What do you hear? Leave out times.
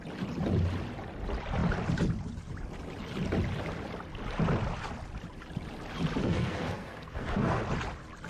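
Water rushing and splashing along a rowing shell's hull.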